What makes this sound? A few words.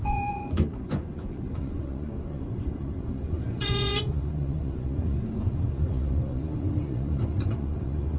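tram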